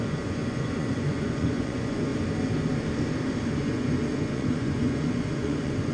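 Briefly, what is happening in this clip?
Steady low droning noise, like a running fan or blower, with no distinct knocks or clanks.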